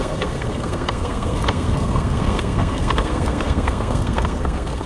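Wind buffeting the microphone and tyre rumble as an electric mountain bike rides a rough track, with scattered small clicks and rattles from the bike.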